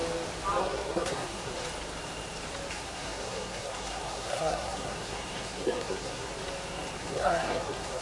from/behind window, Mladinska, Maribor, Slovenia - night cricket, leftovers of rain, bats, distant voices
13 August 2014, ~23:00